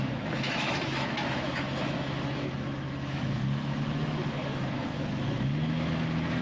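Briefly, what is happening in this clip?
Toyota FJ Cruiser's V6 engine crawling over boulders.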